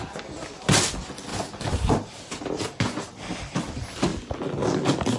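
Rustling handling noise with scattered knocks, the two loudest about one and two seconds in.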